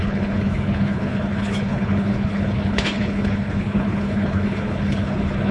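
Metal tongs clicking against a stainless steel pan about four times while chicken simmers in its juices, over a steady hum.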